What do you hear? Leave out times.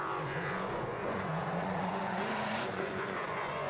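Engines of a twin-turbo tube buggy and an LS V8-swapped Toyota Tundra prerunner at full throttle in an off-road drag race, their pitch rising and falling again and again.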